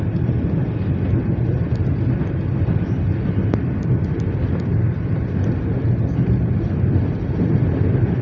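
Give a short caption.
Steady running noise heard from inside an electric commuter train moving at speed: a constant low rumble of wheels on rail.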